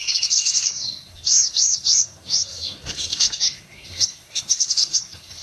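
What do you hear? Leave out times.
Male olive-backed sunbird singing hard: long bouts of rapid, high-pitched twittering trills with short breaks between them. A few runs of falling notes are mixed in, along with wing flutters.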